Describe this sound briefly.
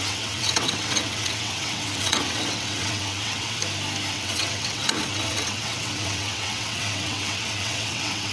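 Drum coffee roaster running mid-roast: a steady hum from the drum's gear motor under a broad steady hiss.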